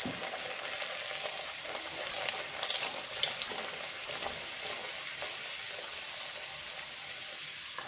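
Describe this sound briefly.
A sattu-stuffed puri deep-frying in hot oil in a kadhai, a steady sizzle, with a few light clicks of the wire-mesh skimmer against the pan.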